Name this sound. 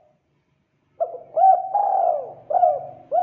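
dove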